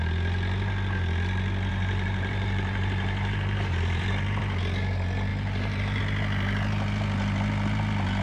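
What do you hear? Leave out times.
Komatsu D20 bulldozer's diesel engine running steadily.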